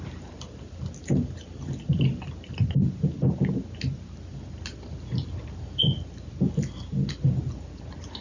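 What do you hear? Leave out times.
A person chewing food close to the microphone.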